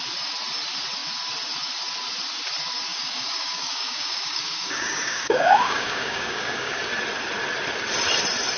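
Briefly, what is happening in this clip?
Band sawmill machinery running steadily.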